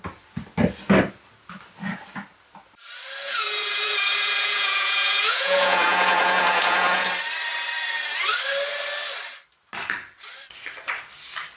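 Electric paper shredder motor running for about six seconds. Its whine drops in pitch while sheets are fed into the slot and cut, then rises again as the blades clear. Before it there are a few knocks and clicks as the shredder is taken out of a cabinet, and after it light paper rustling.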